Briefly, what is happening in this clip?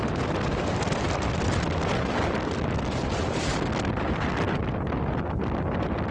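Strong wind blowing across the microphone.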